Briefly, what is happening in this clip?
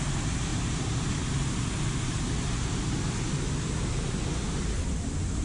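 Steady rushing of water from a waterfall, a loud, even noise without breaks.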